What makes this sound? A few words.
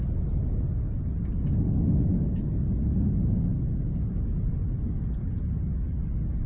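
thunder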